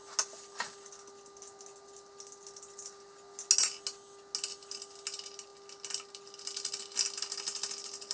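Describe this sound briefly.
Clear plastic wrapping crinkling and rustling as it is pulled off by hand.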